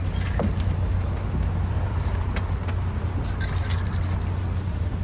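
Open-top double-decker tour bus's engine running steadily as a low rumble under the top deck, with a few short knocks and clicks.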